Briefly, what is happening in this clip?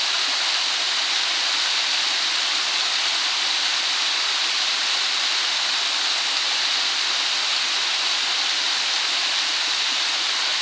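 Steady, even rush of water from a small five-metre waterfall in a mountain stream.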